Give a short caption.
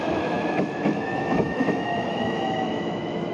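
JR East E231 series commuter train running into a station at speed: a loud rush of wheel noise with rapid clatter over the rail joints.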